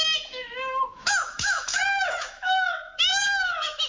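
Punch's high, squeaky puppet voice, done by the puppeteer as a run of short, unintelligible phrases that swoop up and down in pitch with brief breaks between them.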